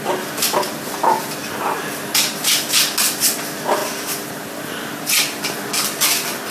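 Short, irregular scuffs and scrapes as a meerkat paws and pushes an empty cardboard toilet roll tube across a tile floor, its claws scratching the tiles.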